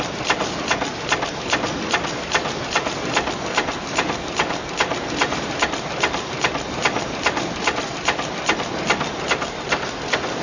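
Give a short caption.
Mechanical punch press running continuously, stamping steel strip fed from a coil through its die.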